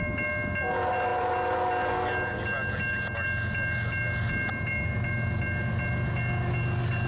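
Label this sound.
train horn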